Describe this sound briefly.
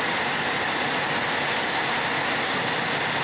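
Truck engine running loud and steady.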